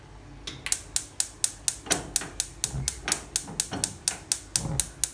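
Gas stove's electric spark igniter clicking in a fast, even run, about four to five clicks a second, starting about a second in.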